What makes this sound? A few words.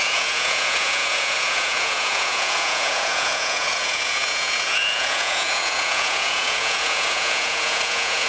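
burnishing machine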